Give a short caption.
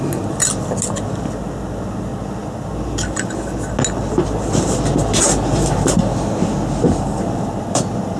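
Hands handling small RC car parts and tools: scattered small clicks and taps.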